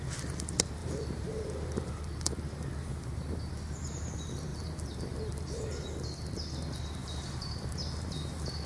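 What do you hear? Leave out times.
Small fire of dry twigs and grass crackling with a few sharp pops, while a songbird sings two runs of high, descending notes over a low steady rumble.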